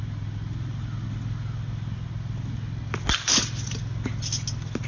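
A metal baseball bat cracks sharply against a ball in one swing about three seconds in, followed a moment later by a couple of softer knocks. A steady low hum runs underneath.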